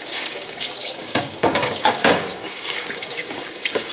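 Water running from a kitchen tap into a sink, with a few sharp knocks and clatters of kitchen utensils about a second and a half to two seconds in.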